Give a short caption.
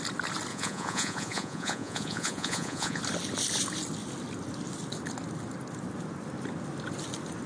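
German Shepherd puppy digging and nosing in wet mud and wood chips.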